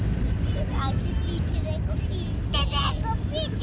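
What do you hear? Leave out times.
Car driving, heard from inside the cabin: a loud, steady low road rumble, with a few faint voices over it.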